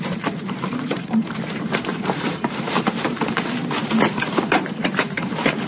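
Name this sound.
clinking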